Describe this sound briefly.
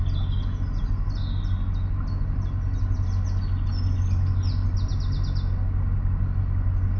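Small birds chirping and singing in the canal-side trees.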